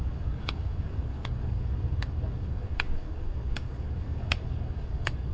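Sharp ticks at a slow, even pace, about one every three-quarters of a second, over a steady low rumble.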